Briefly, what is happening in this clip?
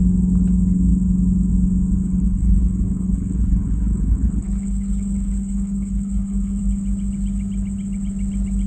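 Steady high-pitched drone of insects in the swamp over a steady low hum.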